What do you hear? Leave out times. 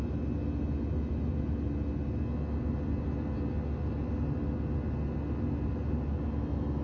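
Airliner cabin noise in flight: a steady, loud drone of engines and airflow with a few steady hums in it.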